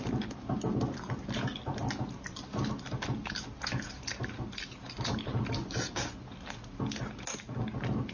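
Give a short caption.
Wet eating sounds from a cooked softshell turtle in sauce being pulled apart by hand and its meat and skin sucked and chewed: many sharp wet clicks, smacks and slurps throughout.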